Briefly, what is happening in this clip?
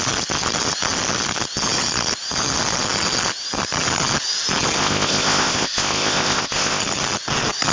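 Electric angle grinder with an abrasive cut-off disc cutting a steel knife blank. It gives a continuous loud grinding noise over a high whine, and the whine repeatedly dips and climbs back as the disc bites into the steel and eases off.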